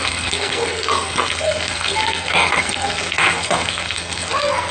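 Sliced onions frying in hot oil in an aluminium kadai: a steady sizzle, with a few sharp clicks about halfway through.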